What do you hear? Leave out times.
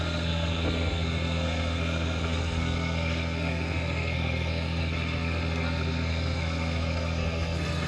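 Fishing trawler's diesel engine running steadily, a constant low drone with a noisy layer over it.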